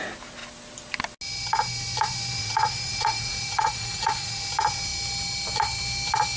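A powered Fujitsu MHK2048AT 2.5-inch laptop hard drive starts about a second in. It runs with a steady hum and tone, and its heads click sharply about twice a second.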